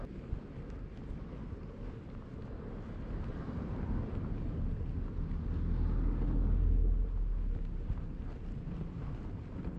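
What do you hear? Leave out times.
Wind buffeting the microphone.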